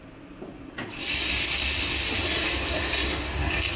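Water running steadily from a tap, starting about a second in after a brief near-quiet pause.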